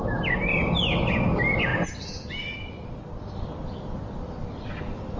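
Birds chirping over a faint background hiss, a quick run of short chirps in the first couple of seconds and fewer, fainter ones after; the background hiss drops away about two seconds in.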